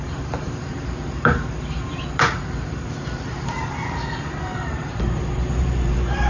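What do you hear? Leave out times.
Sharp knocks of ceramic teaware set down on a wooden tray.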